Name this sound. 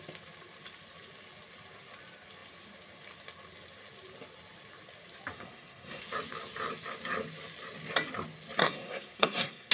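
frying food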